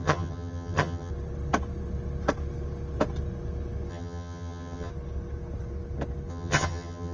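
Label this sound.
water pump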